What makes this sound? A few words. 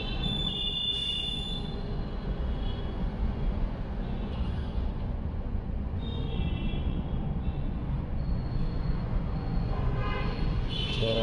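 traffic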